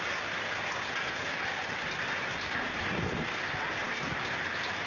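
Severe storm: a steady, dense roar of heavy rain and wind, with a low rumble about three seconds in.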